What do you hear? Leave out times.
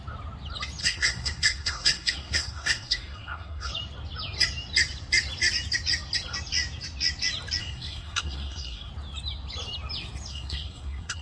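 Helmeted guinea fowl and keets calling.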